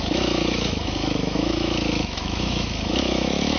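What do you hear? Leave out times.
Dirt bike engine revving up and down over and over as it is ridden.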